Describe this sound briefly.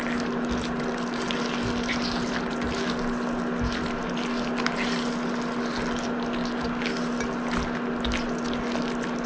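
Pollock and vegetables stewing in sauce in a pot, simmering and bubbling while a spoon stirs them, with small scrapes of the spoon. A steady low hum runs underneath.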